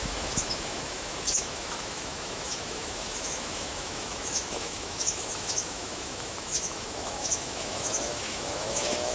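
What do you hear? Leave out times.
Outdoor ambience: a steady low hiss with brief, high bird chirps scattered throughout.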